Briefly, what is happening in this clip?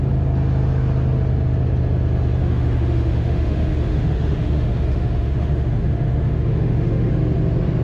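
Suzuki SV650X's V-twin with a Scorpion aftermarket exhaust running at a steady cruise, heard from on board the bike over a steady rush of noise.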